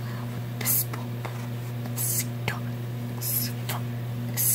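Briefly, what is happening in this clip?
Felt-tip fabric marker stroking across a cotton t-shirt.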